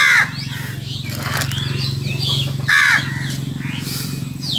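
Two short, loud bird calls about three seconds apart, with fainter bird chirps between them, over a low steady hum.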